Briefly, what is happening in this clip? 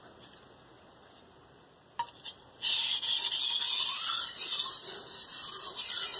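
Steel santoku blade being stroked rapidly back and forth on a Shapton Pro 1000-grit whetstone, a rhythmic rasping scrape, while raising a burr on the edge.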